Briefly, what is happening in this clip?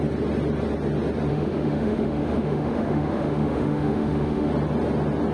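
Diesel locomotive's engine idling close by.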